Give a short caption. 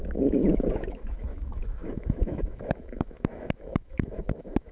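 Stones knocked together underwater.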